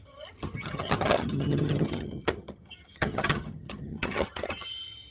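A sliding closet door rolling along its track: a rumble, then a run of knocks and rattles. A brief high steady tone sounds near the end.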